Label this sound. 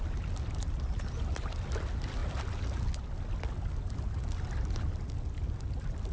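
fire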